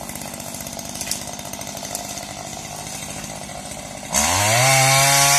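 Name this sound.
pole saw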